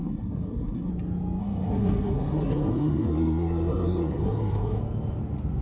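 Dodge Charger SRT Hellcat's supercharged 6.2-litre HEMI V8 accelerating hard at highway speed, heard from inside the cabin. The engine note and the supercharger whine rise steadily for about four seconds, then fall away.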